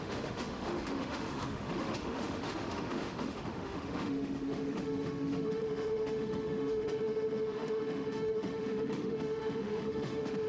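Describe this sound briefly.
Passenger train running, its wheels clicking over the rail joints amid a steady rumble and rattle.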